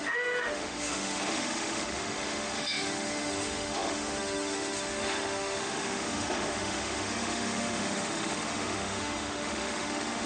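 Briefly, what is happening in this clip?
CNC turning lathe running as it machines a stainless steel part: a steady hum with several held tones over the hiss of coolant spraying onto the spinning workpiece, with a few light clicks.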